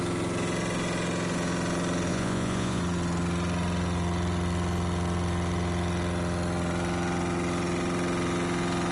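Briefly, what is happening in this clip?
John Deere JS20 push mower's single-cylinder four-stroke engine running steadily at a constant pitch. The owner calls the engine a little worn and says it shakes.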